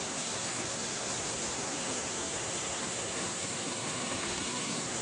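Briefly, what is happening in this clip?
Glass-blowing lathe burner hissing steadily, its large flame heating a glass tube held between the lathe's chucks.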